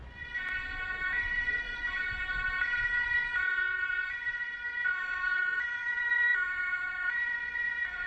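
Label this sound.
siren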